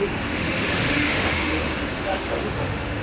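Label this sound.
road traffic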